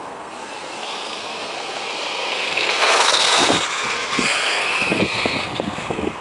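Traxxas E-Revo electric RC monster truck driving past: its motor's high whine builds, is loudest about two and a half to three and a half seconds in, then fades. Short crackles follow near the end.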